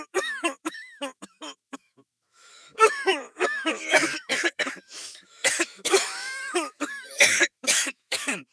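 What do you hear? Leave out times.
Human coughing.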